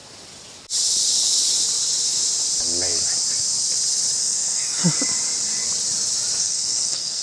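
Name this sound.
insects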